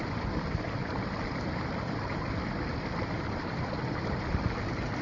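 Stormwater runoff pouring over a boulder grade control and splashing into a small rock-lined pool: a steady trickling rush of falling water.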